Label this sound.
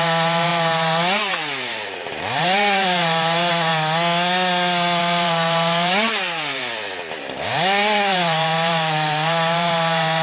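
chainsaw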